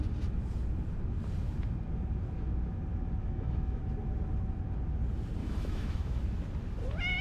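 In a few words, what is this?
cat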